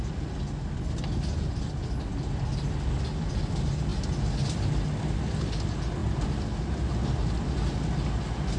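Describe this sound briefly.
Vehicle engine and road noise heard from inside the cabin while driving: a steady low hum.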